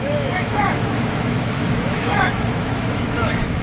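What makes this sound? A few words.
shouting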